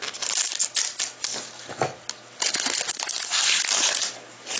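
A foil trading-card pack crinkling and tearing open by hand, then the cards being slid and fanned apart. The sound comes in several bursts of sharp crackling and rustling with short pauses between them.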